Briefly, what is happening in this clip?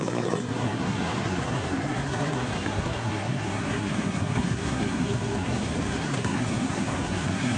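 Several motorcycle engines running and revving as motorcycles ride past, a continuous mix of engine noise whose pitches rise and fall.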